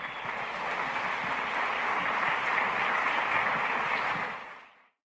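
Audience applauding. It swells at the start, holds steady, then fades and cuts off abruptly near the end.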